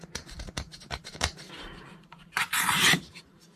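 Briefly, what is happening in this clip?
A Case XX Sod Buster pocketknife being scrubbed by hand to clean off rust.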